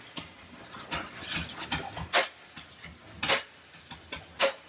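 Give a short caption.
Antique flywheel engine firing, each stroke a sharp exhaust pop over other old engines running.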